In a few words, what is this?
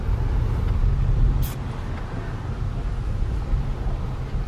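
car engine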